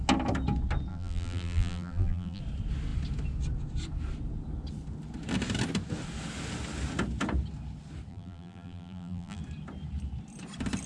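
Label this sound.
motor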